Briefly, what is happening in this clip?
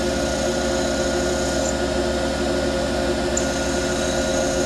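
Small jewellery lathe running steadily while its internal finishing tool cuts the inside of a sterling silver ring, giving the anatomical inner profile. Several short, high-pitched screeches come as the cutter bites.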